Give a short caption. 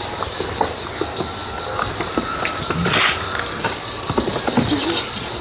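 Steady high insect chorus, like crickets.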